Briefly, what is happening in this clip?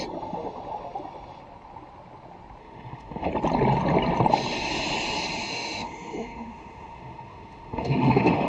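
Scuba diver breathing through a regulator underwater.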